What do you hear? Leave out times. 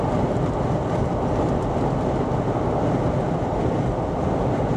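Steady road and tyre noise heard from inside a car cruising on a highway, a deep even rumble.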